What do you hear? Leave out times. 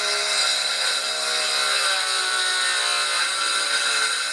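Cordless circular saw running steadily with a whine as it cuts through the plywood strips of a canoe hull's side, trimming the excess wood off along a pencil line.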